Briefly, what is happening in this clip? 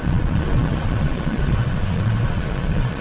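Work-machine engine idling steadily.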